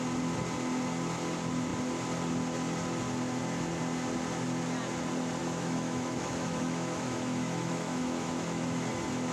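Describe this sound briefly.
Passenger speedboat running at cruising speed: a steady engine drone under the rush of water from the wake foaming along the hull.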